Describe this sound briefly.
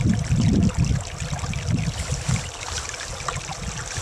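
Small spring-fed stream trickling over rocks.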